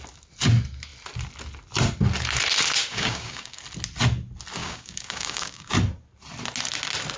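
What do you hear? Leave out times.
Hands squishing, folding and poking crunchy slime packed with small beads, giving irregular bursts of crackling and crunching with short pauses between.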